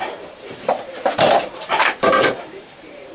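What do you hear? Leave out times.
Clicks, knocks and scrapes of a hand tool working on the water heater's metal pipe fittings and valves.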